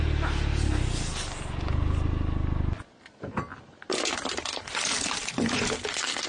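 A car tyre rolls over rubber squeeze toys, which let out one long low squeaky tone for about three seconds before it cuts off. After a short pause, the tyre crushes aluminium drink cans filled with water beads, with a rapid run of crunching and crackling.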